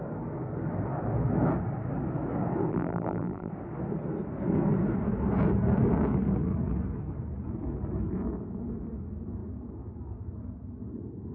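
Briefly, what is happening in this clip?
Fighter jet's engines in display flight.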